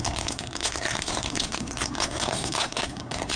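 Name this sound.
card wrapper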